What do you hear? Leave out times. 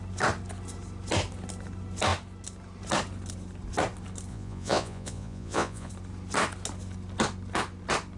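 The leather pocket of a baseball glove being struck over and over with a ball to pound it into shape.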